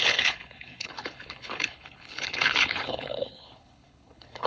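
Plastic wrapping crinkling and tearing as it is peeled off a mini-toy capsule ball, in crackly bursts: loudest right at the start, again for about a second past the middle, and briefly near the end.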